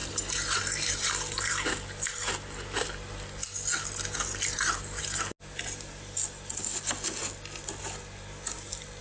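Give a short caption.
Freezer frost being scraped and crunched: a fast, irregular run of gritty crunches and scratches.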